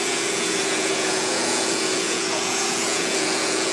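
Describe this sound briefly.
Carpet Pro commercial upright vacuum cleaner running steadily as it is pushed back and forth over carpet, a continuous motor hum with airflow hiss.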